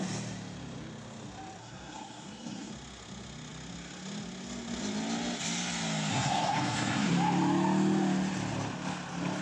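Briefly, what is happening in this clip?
Subaru Impreza STI's turbocharged flat-four engine revving hard, its pitch rising and falling again and again as the car is driven flat out through tight turns.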